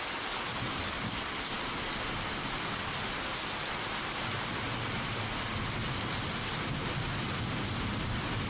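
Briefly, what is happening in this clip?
Steady rain with rolling thunder.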